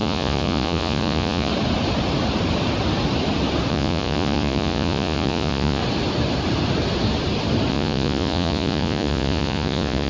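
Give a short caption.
Flood-swollen river rapids, a steady, loud rush of whitewater crashing through a narrow rock gorge.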